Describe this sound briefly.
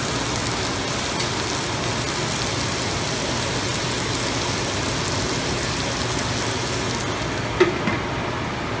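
Chicken and sliced onion sizzling steadily in oil in a nonstick wok as they are stirred with a spatula.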